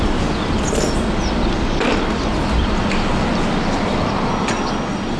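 Steady low rumble of street traffic ambience through an open doorway, with a single sharp knock a little over one and a half seconds in.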